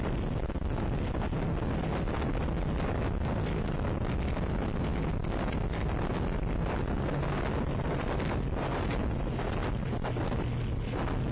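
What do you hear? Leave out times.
A small boat's motor running under way in a skiff, with heavy wind buffeting the microphone.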